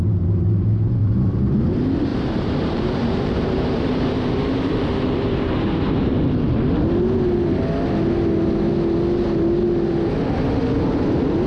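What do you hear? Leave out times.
UMP dirt modified race engines heard from inside the cockpit at racing speed, the revs rising and falling through the corners.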